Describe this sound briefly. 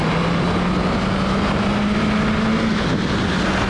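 A Suzuki GSX-S1000's 999 cc four-cylinder engine heard from the rider's seat while riding.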